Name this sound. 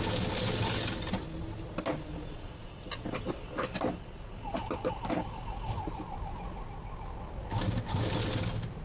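sewing machine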